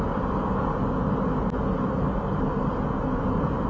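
Steady wind and road rumble heard from inside a Daihatsu Copen GR Sport driving with its roof open. One brief click about one and a half seconds in.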